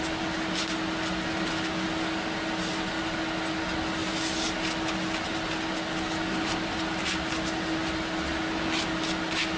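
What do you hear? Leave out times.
Light scrapes and sharp clicks of a steel bayonet blade being hand-rubbed with a pad while clamped in a vise.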